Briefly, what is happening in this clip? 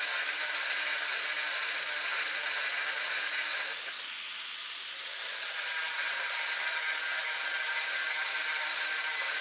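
Corded angle grinder running steadily with an 8 mm dry-drilling bit grinding into hard ceramic tile: a high motor whine over a continuous grinding hiss.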